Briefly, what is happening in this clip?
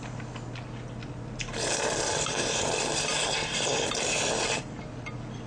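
Close-up eating sounds of cold naengmyeon: chopsticks clicking against the bowls, and four loud slurps of noodles and broth.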